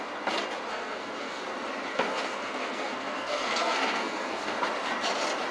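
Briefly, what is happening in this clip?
Sulzer diesel locomotives rolling past at close range: a steady rumble of wheels on rail.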